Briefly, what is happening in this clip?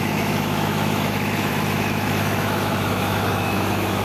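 Indo Farm tractor's diesel engine running steadily at an even pitch while pulling a disc harrow through the soil.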